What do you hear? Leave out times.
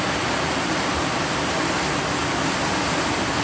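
Steady rush of water pouring from a dam's open spillway gates and churning through the turbulent river below.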